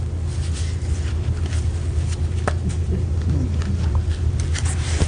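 Room tone: a steady low hum with a few faint clicks and rustles.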